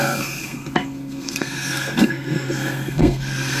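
Screwdriver shafts knocking against a steel garden-cart wheel rim while prying the tire bead back over it: a few sharp knocks, the loudest near the end.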